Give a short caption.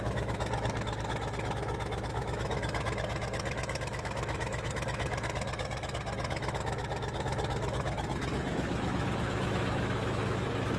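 Mitsubishi 8DC V8 marine diesel engine running steadily at idle.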